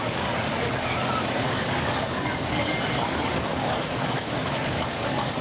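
Hot rod and classic car engines running at low speed as the cars creep past in a slow cruise, with the voices of a crowd of onlookers mixed in.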